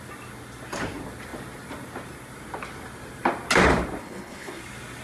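Kitchen handling noises: a few light knocks and clicks, then one louder bang with a short ring a little under four seconds in.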